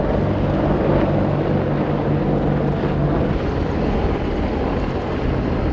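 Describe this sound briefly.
Several AH-64D Apache attack helicopters running, their rotors and twin turboshaft engines making a loud, continuous drone with slowly gliding tones as they fly by.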